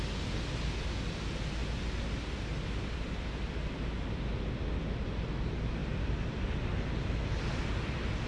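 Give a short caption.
Steady noise of ocean surf breaking, with low wind rumble on the microphone.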